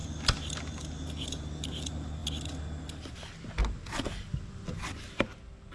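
Hand peeler scraping small potatoes over a low steady engine hum, which stops about two and a half seconds in. Then a kitchen knife slices through a green capsicum and an onion, knocking on the cutting board about five times.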